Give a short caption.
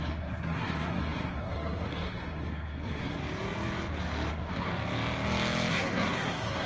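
LS V8 engine of a Ford Mustang drift car revving hard.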